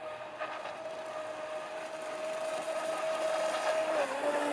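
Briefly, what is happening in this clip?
Miss Geico RC speedboat's electric motor whining as the boat runs across the pond, a thin steady whine that grows louder and climbs slightly in pitch as it comes closer.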